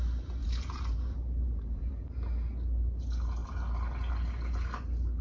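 Liquid poured slowly from a small saucepan through a plastic canning funnel into a jar packed with meat, a faint trickle and drip that comes in spells, strongest about a second in and again from about three to five seconds in.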